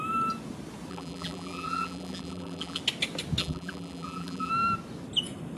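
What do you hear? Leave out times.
Infant macaque crying.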